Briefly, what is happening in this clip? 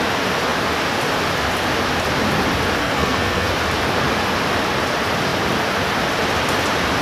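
Heavy rain falling in a steady downpour, an even hiss that does not rise or fall.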